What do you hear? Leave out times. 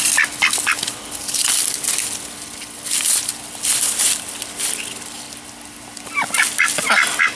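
Pekin ducks quacking in short runs of calls while foraging, with bursts of rustling noise in between.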